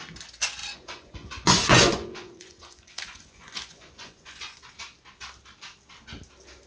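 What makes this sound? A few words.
knife cutting fish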